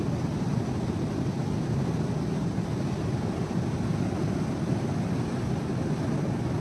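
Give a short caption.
River water rushing and crashing with force at a dam, throwing up spray: a loud, steady roar with no letup.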